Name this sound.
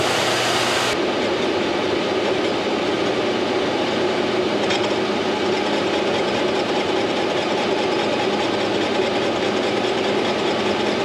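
lathe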